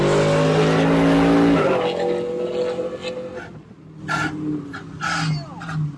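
Cammed V8 of a GMC single-cab pickup, heard inside the cab, pulling hard at steady high revs, then backing off a little over one and a half seconds in. The engine note drops and turns quieter and uneven, pulsing.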